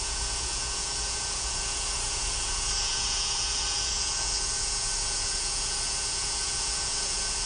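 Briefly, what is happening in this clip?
Vacuum brake bleeder running with a steady hiss, sucking old brake fluid out through the front brake caliper's bleed valve on a Harley-Davidson Sportster.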